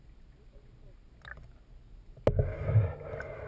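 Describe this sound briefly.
Muffled water sounds picked up by a camera held underwater: sloshing and scattered small knocks and clicks.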